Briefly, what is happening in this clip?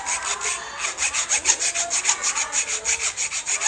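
Hand-held hacksaw blade sawing diagonal grooves into the friction lining of a motorcycle drum brake shoe, in rapid back-and-forth strokes.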